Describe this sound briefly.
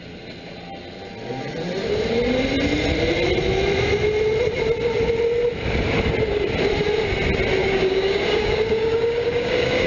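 Electric go-kart motor whining under a broad rush of tyre and wind noise.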